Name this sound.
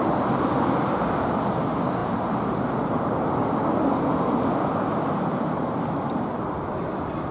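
street traffic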